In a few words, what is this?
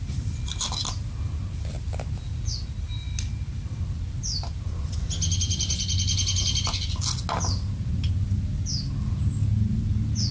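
bird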